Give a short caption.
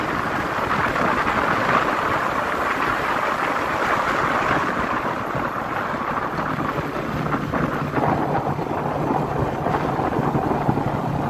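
Wind rushing over the microphone of a motorcycle riding at speed on a highway, with engine hum and passing traffic underneath.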